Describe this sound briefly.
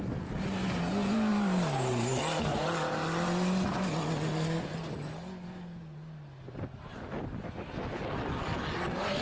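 Historic rally car engine revving hard through the bends, the pitch dropping and climbing again with lifts and gear changes.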